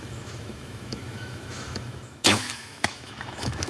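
A bow shot: one sudden loud snap of the bowstring, then a second, shorter knock about half a second later, as a hunter shoots at a whitetail buck.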